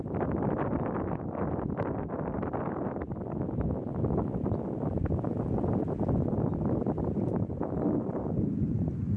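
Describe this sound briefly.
Wind blowing across the microphone: a loud, uneven noise with a few brief clicks.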